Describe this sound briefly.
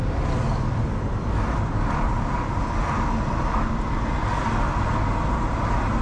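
Mercedes-Benz E-class driving through city traffic: a steady rumble of engine and tyre noise.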